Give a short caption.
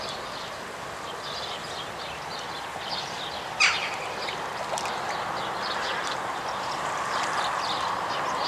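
Small birds chirping over a faint steady outdoor background.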